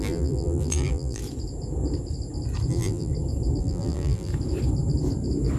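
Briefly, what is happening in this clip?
Hand coffee grinder grinding beans.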